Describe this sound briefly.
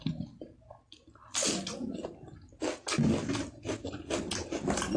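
Close-up eating sounds: wet chewing and mouth clicks of a person eating rice and curry by hand, along with fingers mixing rice on the plate. The sounds come in short, irregular bursts with brief pauses.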